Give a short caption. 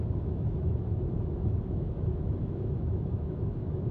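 Steady low road rumble of a car cruising at highway speed, heard inside the cabin.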